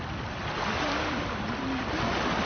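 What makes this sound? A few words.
ocean waves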